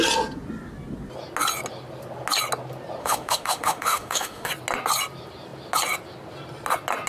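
Metal spoon scraping and clinking against the bottom of a metal pan while scooping out dry, ghee-roasted semolina. It comes as an irregular run of short, sharp scrapes, sometimes several in quick succession.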